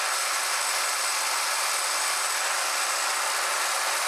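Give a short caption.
Small benchtop Craftsman drill press running, a loud steady motor whine and hum as its bit drills bolt holes through a plastic engine mount into the wooden block beneath.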